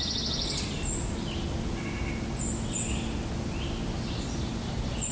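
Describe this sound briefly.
Small wild birds calling.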